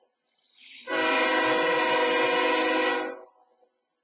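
A loud, steady horn blast, a chord of several tones held for a little over two seconds, starting about a second in.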